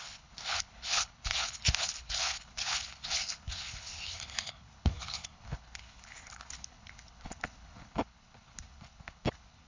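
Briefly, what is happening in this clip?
A silicone spatula scraping and pushing a crumbly creamed cookie mixture around a glass bowl in short, irregular strokes.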